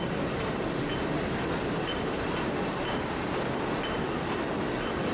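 The engine room of a Liberty ship under way at full speed: the triple-expansion steam engine and its machinery running with a loud, steady mechanical clatter. A faint light tick repeats about once a second.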